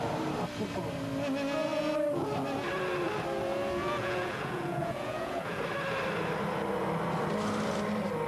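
Racing car engines revving, several pitches gliding up and down at once, with one rising sharply near the end.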